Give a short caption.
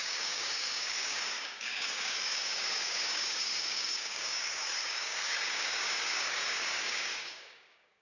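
Plastic dominoes toppling in a long chain reaction: a dense, continuous clatter of thousands of small pieces with a few brief dips.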